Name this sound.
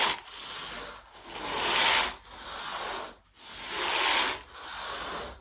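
carpet rake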